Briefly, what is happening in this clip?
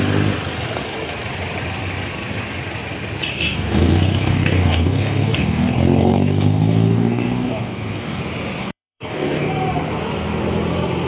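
Street traffic.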